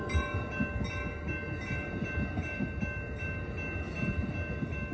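Amtrak California bilevel passenger coaches rolling past a grade crossing, steel wheels clattering and thumping irregularly over the rails. The crossing's warning bell rings steadily in rapid, even strokes throughout.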